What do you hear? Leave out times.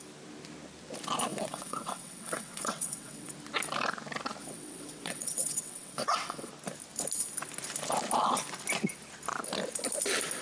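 Pug-mix dog growling in irregular short bursts as it plays with a stick.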